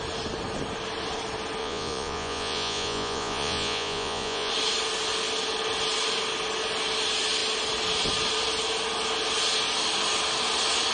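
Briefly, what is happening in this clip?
Jet airliner's twin turbofan engines at taxi idle: a steady whine on one pitch over an even hiss.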